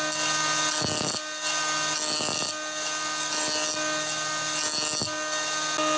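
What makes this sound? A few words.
jointer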